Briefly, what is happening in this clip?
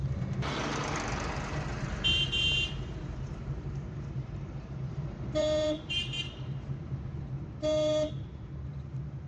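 Car cabin rumble while driving through street traffic.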